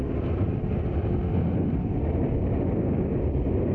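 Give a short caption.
Sport motorcycle engine heard from the rider's position, over steady wind noise on the microphone. It cruises steadily.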